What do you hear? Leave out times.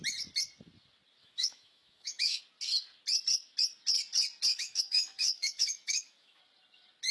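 Caged songbirds singing: quick chirps and long trilled phrases in bursts, broken by short pauses.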